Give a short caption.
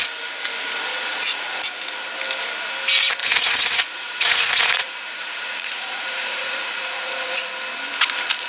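Electric arc welder hissing and crackling as tack welds are laid on a thin sheet-metal ring.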